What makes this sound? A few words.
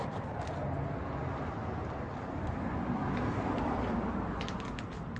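vehicle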